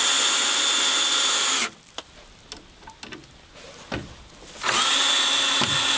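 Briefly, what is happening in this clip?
Cordless drill driving 3-inch screws through a treated 2x4.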